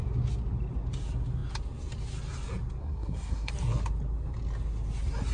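Low steady rumble of a 2010 Honda CR-V's engine and tyres, heard inside the cabin while it drives slowly, with a couple of faint clicks.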